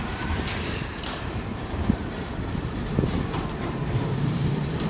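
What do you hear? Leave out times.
Manchester Metrolink T-68 light-rail tram approaching along the rails, its running growing steadily louder as it nears.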